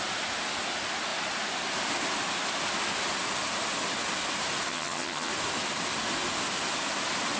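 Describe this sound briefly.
Steady rush of flowing water from the small cascade of Nomizo Falls and the shallow stream below it, with a few sudden steps in loudness.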